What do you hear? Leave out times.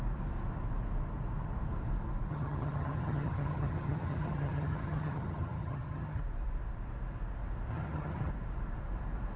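Car on the move: steady road and engine noise with a heavy low rumble.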